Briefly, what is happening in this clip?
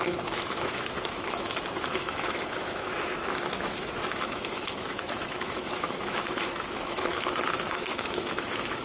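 Mountain bike tyres rolling over a gravel trail, a steady crunch with many small ticks and pops from the stones.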